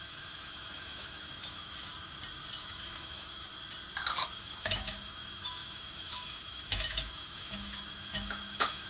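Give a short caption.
Cumin seeds, cardamom pods and a bay leaf frying gently in oil in an enamelled cast-iron pot: a faint steady sizzle. Scattered light clicks and taps come as a silicone spatula stirs the spices, mostly in the first two-thirds.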